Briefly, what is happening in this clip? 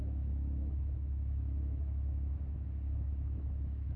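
Party fishing boat's engine running steadily underway, a loud, even low hum, with the hiss of the wake rushing along the hull.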